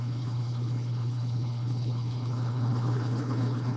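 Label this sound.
garbage disposal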